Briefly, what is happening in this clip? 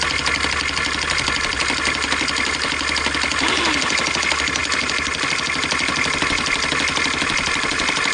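Radio-controlled Huina 1593 excavator working with its breaker hammer: a fast, steady mechanical rattle with a motor whine, typical of the hammer pounding rock.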